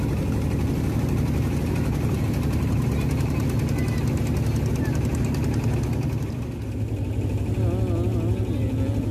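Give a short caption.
A boat's inboard engine running steadily under way, a low, evenly pulsing hum.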